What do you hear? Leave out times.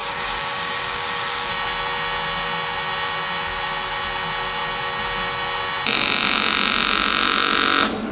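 Everlast PowerTIG 200 DV AC TIG arc welding cast aluminum.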